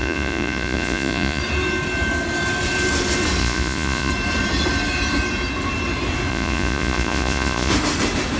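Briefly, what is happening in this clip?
Freight train of autorack cars rolling past close by: a steady rumble of steel wheels on rail.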